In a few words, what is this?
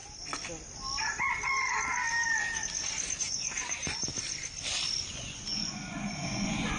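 rooster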